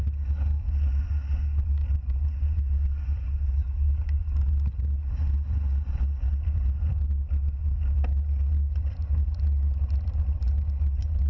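Wind buffeting the camera microphone as a mountain bike descends fast over a wet gravel trail: a loud, steady low rumble with tyre noise, and scattered sharp clicks and rattles as the bike goes over bumps.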